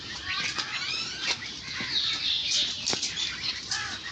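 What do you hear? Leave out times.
Many small birds chirping and twittering in garden trees, short high calls overlapping.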